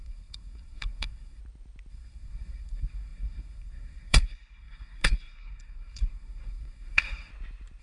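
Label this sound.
shotgun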